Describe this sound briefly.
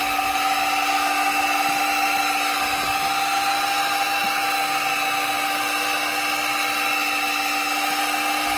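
Corded drill motor driving the Power Krawl stair climber's chain-driven gearbox and tracks, running with a steady whine as the crawler climbs concrete steps.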